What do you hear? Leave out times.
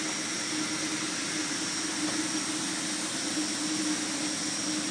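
A machine running steadily: a continuous rushing hiss with a constant low hum and a faint high whine that do not change.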